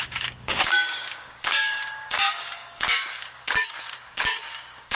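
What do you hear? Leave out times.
Cowboy action shooting stage.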